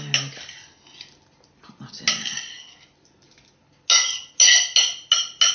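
Metal utensil scraping cold, thick cooked mince out of a pan in short, ringing strokes. There are two strokes at the start, a pause of a few seconds, then a quick run of about three strokes a second.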